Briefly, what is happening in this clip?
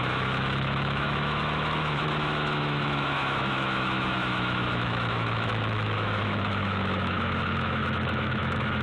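Motorcycle engine running under way, with a steady rush of wind.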